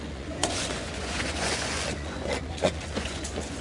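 Leafy castor oil plants rustling as they are pulled up by hand, with a few short snaps of stalks breaking.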